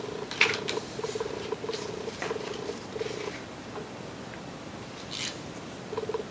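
Fingers sliding along and pressing creases into a sheet of origami paper: a run of short, faint rubbing strokes with a few sharper paper rustles.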